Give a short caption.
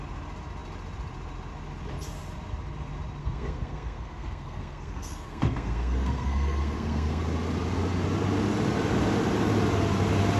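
Side-loading garbage truck's diesel engine running while its lifting arm works, with a couple of sharp knocks.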